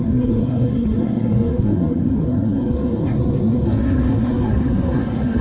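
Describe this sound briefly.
Tow truck engine running steadily while driving, with road noise.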